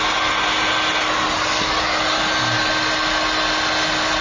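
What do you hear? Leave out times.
Electric heat gun running steadily, its fan blowing hot air onto a heat-shrink tube to shrink it around a cable entry. A steady rush of air with a faint, even hum under it.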